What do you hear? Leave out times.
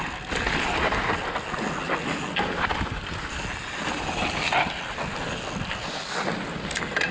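Mountain bike ridden over packed snow: a steady rumble of wind buffeting the microphone and tyre noise.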